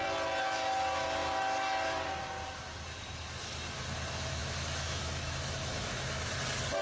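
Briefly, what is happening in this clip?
BNSF diesel locomotives approach with a steady low engine rumble and sound their multi-chime air horn.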